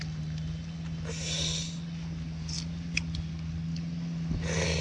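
An engine running with a steady low hum. Two short rushes of noise come about one and a half seconds in and near the end, with a light click in between.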